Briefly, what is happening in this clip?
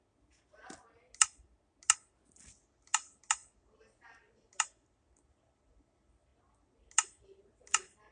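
A series of about nine short, sharp clicks at irregular intervals.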